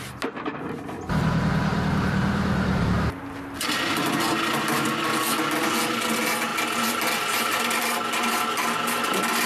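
A few metal knocks, then an electric chain hoist running as it lifts a steel basket loaded with cast lead pieces out of a pickup bed. The hum changes about three and a half seconds in to a noisier run with chain rattle.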